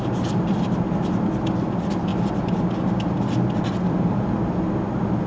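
Felt-tip marker writing on paper: a run of short, quick strokes that stops about three and a half seconds in.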